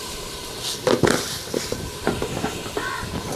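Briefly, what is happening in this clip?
Kitchen utensils knocking against a steel cooking pot.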